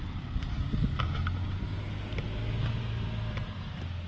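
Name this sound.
vehicle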